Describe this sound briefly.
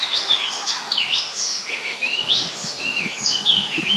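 Songbirds singing continuously, a dense stream of quick high chirps and trills.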